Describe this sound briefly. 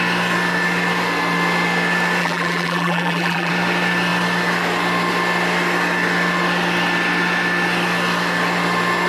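1975 Premier cord-reel two-speed upright vacuum cleaner, a General Electric design, running steadily as it is pushed over carpet: a low motor hum with a steady high whine above it.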